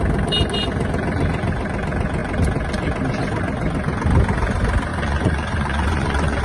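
Kubota L1-185 mini tractor's three-cylinder diesel engine idling steadily, a little louder near the end.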